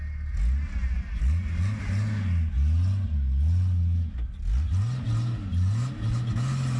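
Off-road 4x4's engine idling, then revving up and down about five times under load as it tries to climb a steep step, holding higher revs near the end.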